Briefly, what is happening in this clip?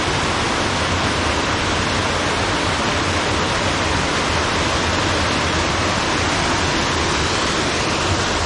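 A small waterfall on a gully stream rushing steadily over rock into a pool.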